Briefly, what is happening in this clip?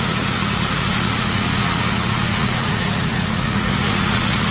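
Vehicle engine idling: a steady low hum under a constant hiss.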